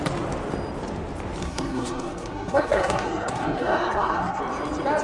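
Loud shouts echoing in a sports hall, coming in from about two seconds in, over a crowd hubbub dotted with sharp knocks during a boxing exchange.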